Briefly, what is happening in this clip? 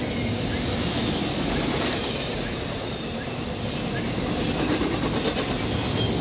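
Loaded double-stack intermodal well cars of a freight train rolling past at close range, a steady rumble of steel wheels on the rails.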